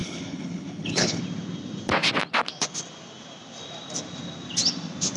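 Birds giving short chirps a few times over a steady low hum. About two seconds in, a quick run of sharp clicks or knocks is the loudest sound.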